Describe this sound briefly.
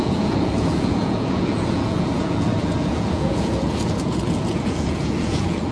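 Supermarket background noise.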